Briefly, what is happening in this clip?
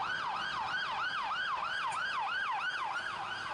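Emergency vehicle siren in fast yelp mode.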